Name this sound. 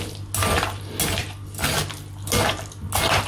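utensils in bowl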